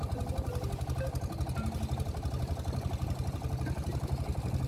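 Small long-tail boat engine running steadily under way, a fast, even beat of exhaust pulses.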